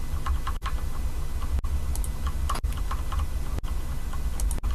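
Computer keyboard being typed on: irregular light key clicks over a low steady hum.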